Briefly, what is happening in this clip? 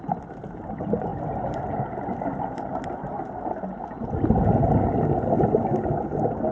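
Scuba diver breathing through a regulator underwater.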